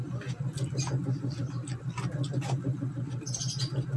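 Close-up chewing and mouth-smacking while eating chicken adobo, many small irregular wet clicks, over a steady low hum.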